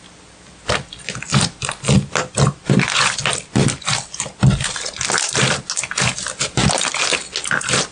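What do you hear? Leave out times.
Slime being squeezed, folded and stretched by hand, giving a rapid, irregular run of sticky clicks and pops.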